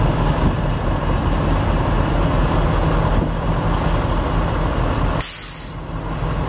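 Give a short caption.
Cummins N14 inline-six turbo diesel of a 2001 Freightliner Columbia 120 semi truck running.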